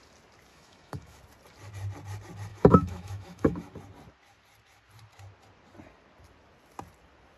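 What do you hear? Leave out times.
Wood being sawn by hand in steady, rhythmic back-and-forth strokes.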